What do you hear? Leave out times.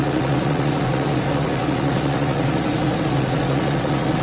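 Alexander Dennis Enviro 300 single-deck bus's diesel engine idling, heard from inside the passenger saloon: a steady hum that holds one pitch throughout.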